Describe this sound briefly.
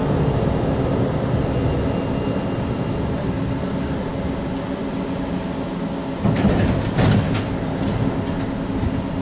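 Inside an NGT8B low-floor articulated tram on the move: a steady running hum with the drive's tones, and the wheels clattering and knocking over the track a few times.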